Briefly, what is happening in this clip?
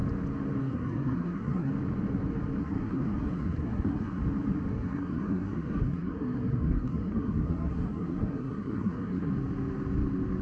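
Begode EX.N electric unicycle's hub motor whining steadily while cruising, over a dense road and wind rumble.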